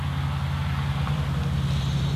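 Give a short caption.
A steady low engine-like hum that grows slowly louder, with a soft hiss above it.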